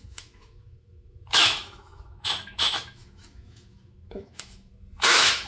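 Milwaukee cordless drill driving an Astro rivet nut drill adapter in several short bursts to set a 3/8 in. nutsert. The last burst, about five seconds in, is the loudest, and the drill's clutch slips before the insert is fully set.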